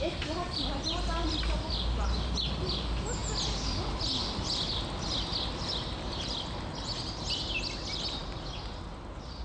Berlin: Vermessungspunkt Friedelstraße / Maybachufer - Klangvermessung Kreuzkölln ::: 04.07.2010 ::: 06:44